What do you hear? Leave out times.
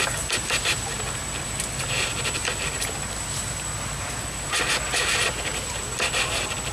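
Dry leaf litter and twigs crackling and rustling in short, irregular bursts, as from movement through forest-floor undergrowth.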